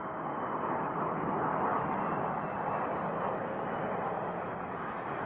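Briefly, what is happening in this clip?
Airbus A330-202's General Electric CF6-80E1A4 turbofan engines on final approach, a steady jet rumble that grows louder as the airliner nears.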